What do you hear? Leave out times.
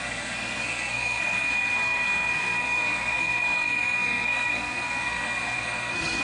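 Millport Model 618 surface grinder running, its 1 HP spindle motor and 7-inch wheel giving a steady high whine.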